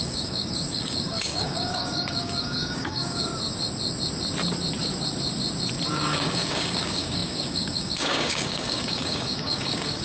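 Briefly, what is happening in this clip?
Chorus of insects trilling steadily at a high pitch.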